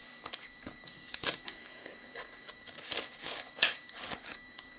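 A sealed box of trading cards being opened by hand: irregular crinkling, tearing and clicking of the shrink wrap and cardboard. Under it runs a steady high-pitched whine from a computer fan.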